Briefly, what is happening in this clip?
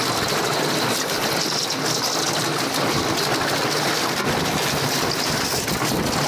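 Thin sheet ice on a canal breaking against a steel narrowboat's bow: a continuous dense crackle of many small clicks as the ice cracks and broken shards skitter across the frozen surface.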